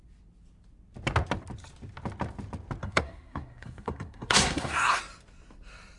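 Irregular hollow thunks and knocks of a man shut inside a wooden wine cask, bumping and pushing against its staves. A louder rustling rush comes about four and a half seconds in.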